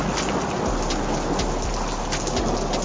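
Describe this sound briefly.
Thunderstorm.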